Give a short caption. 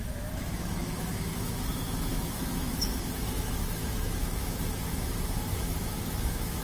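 Steady low rumbling hum from a car and the powered-up computer equipment in its trunk.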